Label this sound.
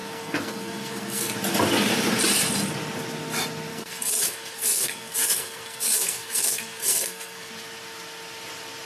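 chain hoist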